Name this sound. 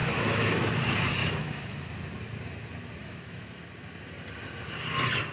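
traffic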